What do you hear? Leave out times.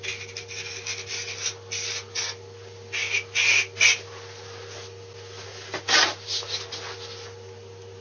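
Laminate flooring boards being slid and set down on a wooden workbench, with scattered light knocks.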